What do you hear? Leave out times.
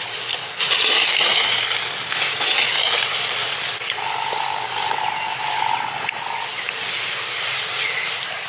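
Outdoor ambience.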